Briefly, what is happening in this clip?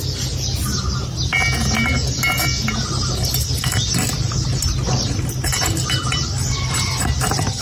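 Scattered light metallic clicks and clinks from the piston and finned cylinder of a TL43 two-stroke brush-cutter engine being handled and fitted together by hand.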